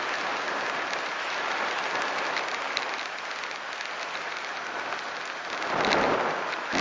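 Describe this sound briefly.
Motorcycle riding through city streets, heard as a steady rush of wind and road noise with the engine running underneath.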